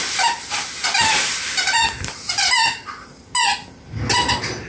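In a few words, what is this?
squeaky toy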